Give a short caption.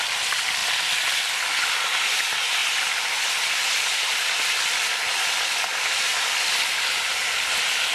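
Crucian carp frying in oil in a pan over a campfire.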